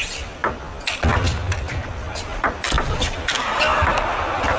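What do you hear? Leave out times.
Table tennis rally.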